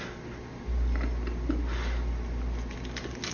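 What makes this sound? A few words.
food wrapper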